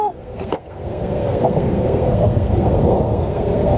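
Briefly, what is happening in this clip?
Wind buffeting the camera's microphone.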